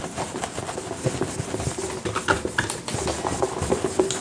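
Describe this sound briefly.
Cloth wiping marker writing off a whiteboard: faint, irregular rubbing and light scuffs.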